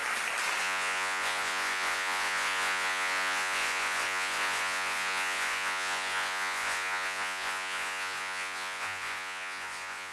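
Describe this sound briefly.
Concert audience applauding.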